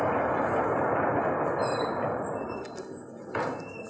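Lecture-hall audience applauding by knocking on their desks, many dense raps together, dying away after about three seconds.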